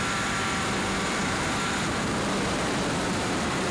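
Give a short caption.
Engine and propeller of a radio-controlled model airplane, heard from a camera mounted on the plane, running steadily under a loud rush of air.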